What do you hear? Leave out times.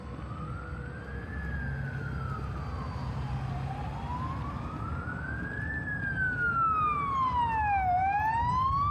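Emergency vehicle siren wailing.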